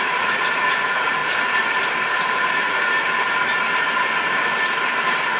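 A hair dryer running steadily: a loud, even blowing hiss with a steady high motor whine.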